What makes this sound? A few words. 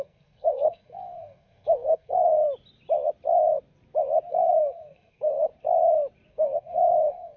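dove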